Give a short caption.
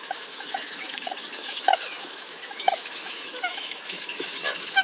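American coots calling.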